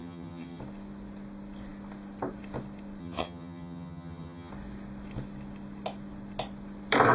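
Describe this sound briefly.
Scattered light taps and clicks of small metal tools and brass rings against a wooden tabletop as rubber chamber packings are fitted into brass rings.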